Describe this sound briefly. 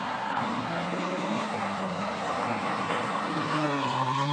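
Car engine revving up and down over and over as the car drifts.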